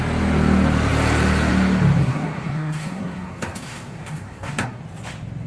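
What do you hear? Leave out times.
A motor vehicle passes by.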